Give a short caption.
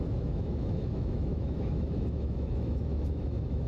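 Steady, deep cabin noise of an Airbus A320 in flight: jet engines and rushing air heard inside the passenger cabin, unchanging in pitch and level.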